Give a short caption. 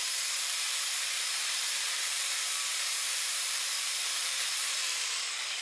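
Angle grinder with a 4½-inch 60-grit flap disc grinding paint off sheet metal down to bare metal, running at a steady pitch.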